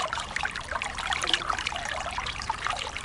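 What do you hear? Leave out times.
Shallow creek running over stones: a steady trickling and splashing.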